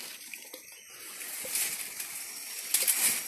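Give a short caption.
Soft water splashing and sloshing from a hand moving in a shallow, murky stream.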